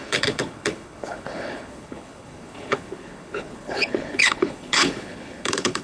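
Hand screwdriver turning a screw through a steel bracket into the wooden frame of a bench seat, giving short, irregular squeaks and scrapes, with a quick run of squeals near the end.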